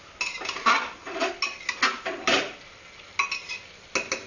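Long metal spoon stirring thick cauliflower curry in an aluminium pressure cooker, scraping and clinking against the pot in irregular strokes, then a few separate sharp knocks of metal on metal.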